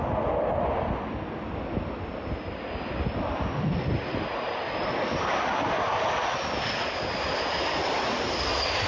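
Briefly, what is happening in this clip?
Navy F/A-18-family twin-engine jet making a low touch-and-go pass with its gear down.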